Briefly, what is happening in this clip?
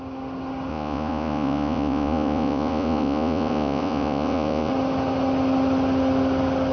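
Boatyard travel lift running steadily while hauling out a sailboat: a constant engine-and-hydraulic hum that swells and eases slowly.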